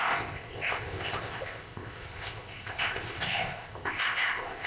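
Paint roller on an extension pole spreading wet epoxy top coat across a flake-coated concrete floor: a series of irregular swishing strokes, the strongest at the start.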